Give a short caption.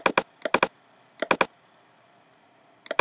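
Scattered sharp mouse clicks and computer keystrokes, irregularly spaced.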